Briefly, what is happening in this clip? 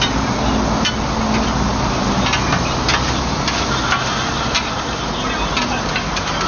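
Pork tripe and vegetables sizzling steadily on a hot flat griddle, with many short clicks and scrapes of metal spatulas against the griddle as the food is stirred and tossed.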